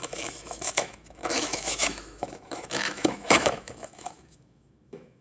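Cardboard toy box being opened by hand: a series of rustling, scraping bursts and small clicks as the flap is pulled open, dying away about four seconds in.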